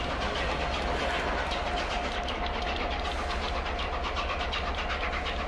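Gresley A3 three-cylinder steam locomotive 'Flying Scotsman' pulling its train away, its exhaust beating quickly at about five or six beats a second over the steady rush of steam and the rolling of the coaches.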